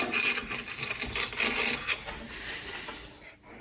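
Clicking and clinking of metal coins being handled at a 1960s Jennings Governor slot machine, busiest in the first two seconds and thinning out after.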